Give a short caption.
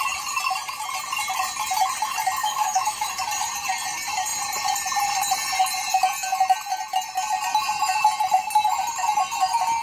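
Bells on the collars of a herd of goats clanking and ringing irregularly as the goats walk.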